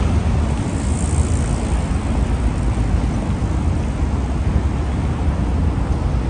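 City street noise: steady road traffic with a low rumble that never lets up.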